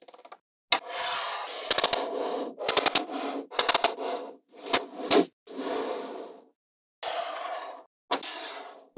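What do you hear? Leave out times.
Small magnetic balls clicking sharply as they snap together, mostly in quick runs of two to four clicks, with softer scraping between as the strips of balls are slid and pressed into place on a tabletop.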